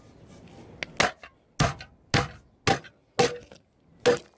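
Loud, repeated blows of a long-handled hammer on metal scrap: about seven sharp strikes roughly half a second apart, starting about a second in, some leaving a short metallic ring. The hammer is flattening brass salvaged from a scrap oil lamp so it takes less room.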